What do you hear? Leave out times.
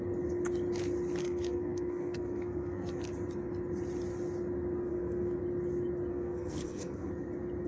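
A steady mechanical hum with one clear pitch over a low rumble, with scattered clicks and crinkles from a plastic zipper bag of treats being handled as a dog sniffs at it.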